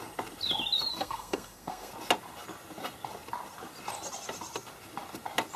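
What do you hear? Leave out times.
Birds chirping in a few short bouts over soft rustling and small clicks of a socket being turned by hand on a 10 mm bolt behind a car's wheel-arch liner.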